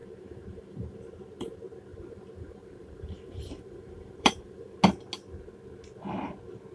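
A metal fork clinks against a plate while eating: two sharp clinks a little over halfway through, with a few fainter taps and scrapes around them.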